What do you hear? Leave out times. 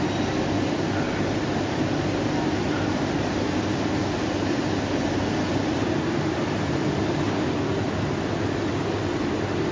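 1998 OMET Multifilm 520 FP multi-unit UV flexo label printing press running in production: a loud, steady machine hum with a constant hiss over it, unchanging throughout.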